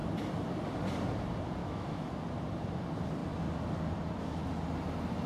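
Steady low background rumble with a faint hum, with two soft brief rustles about half a second and a second in.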